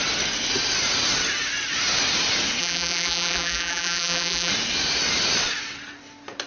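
Lego Technic plastic gearing of a motorised lift base running with a loud, even grinding whir that starts abruptly and stops about five and a half seconds in, followed by two sharp clicks.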